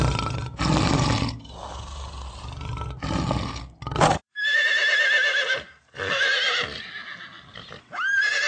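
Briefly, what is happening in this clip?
Three animal recordings in turn. First a run of short elephant calls.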